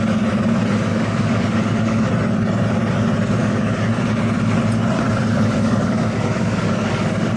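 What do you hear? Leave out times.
A towboat's outboard motors running steadily at low speed under the load of a boat on a tow line.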